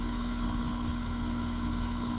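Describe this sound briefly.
Air-conditioning condenser unit running with a steady hum made of several fixed tones. Its compressor is energized but has failed and is not pumping: discharge and suction sit almost equal.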